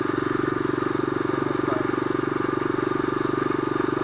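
Single-cylinder supermoto motorcycle engine running at steady revs while cruising, an even pulsing drone that holds unchanged.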